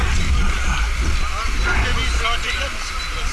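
Raft paddles dipping and splashing in river water, irregularly, over a steady deep rumble of wind buffeting the microphone, with faint voices.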